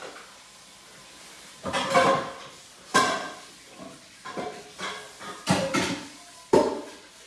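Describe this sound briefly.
Metal spoon scraping and knocking against a stainless skillet while ground meat is stirred, over a low sizzle.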